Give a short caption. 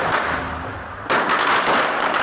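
A pagara, a very long Surinamese string of firecrackers, going off in a dense, unbroken rapid crackle of bangs.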